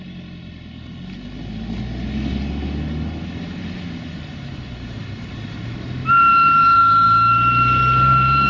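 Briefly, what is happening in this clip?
Electroputere 060-DA (LDE2100) diesel-electric locomotive's whistle blowing a steady single-pitched note in four blasts.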